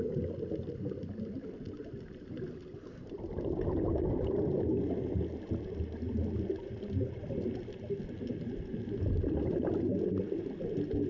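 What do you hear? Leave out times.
A scuba diver's exhaled air bubbling out of the regulator, heard underwater.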